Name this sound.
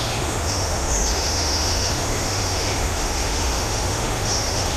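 insects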